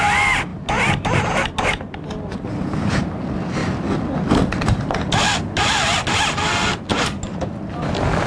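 Cordless drill/driver driving plasterboard screws through the sheet into timber studs. It runs in a burst at the start and then in several short bursts, the motor whine rising and falling in pitch as each screw goes in.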